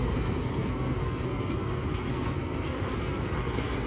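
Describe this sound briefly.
CLAAS Dominator Mega 204 combine harvester running steadily while harvesting corn: the engine and the corn header and threshing machinery make a loud, even drone.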